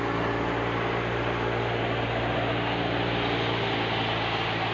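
Tractor-driven wheat thresher running steadily under load: a constant low engine drone from the Belarus tractor powering it, with a dense rushing noise from the threshing drum as wheat straw is fed in.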